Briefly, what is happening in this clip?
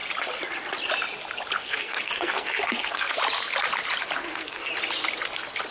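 A dog wading and splashing back and forth through shallow river water and mud.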